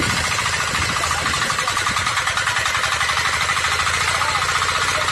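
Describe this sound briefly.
Power tiller's Agrimart 9 HP single-cylinder diesel engine running steadily with a fast, even knock.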